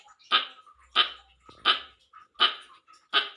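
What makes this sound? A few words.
squirrel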